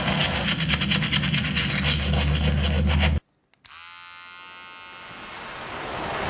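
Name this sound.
sound effect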